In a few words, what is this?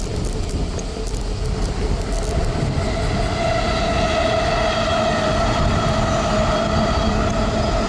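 train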